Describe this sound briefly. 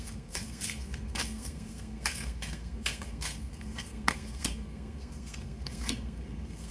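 Tarot cards being shuffled by hand.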